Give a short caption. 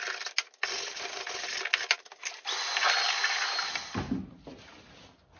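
Old upholstery foam being scraped off a chair shell with a hand scraper.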